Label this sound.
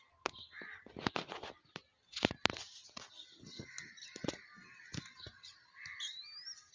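birds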